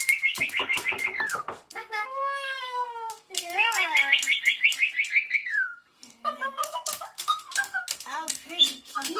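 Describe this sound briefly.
Moluccan cockatoo chattering in a speech-like babble.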